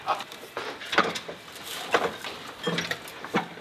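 Broom corn straw being worked at a wooden broom-winding bench: irregular knocks and rustling strokes, about six in four seconds, as the straw is handled and pressed.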